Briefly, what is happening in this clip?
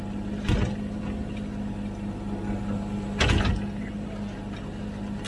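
Komatsu PC16 mini excavator's diesel engine running steadily, heard from the operator's cab, with four or five sharp clunks from the digging arm and bucket working in the trench.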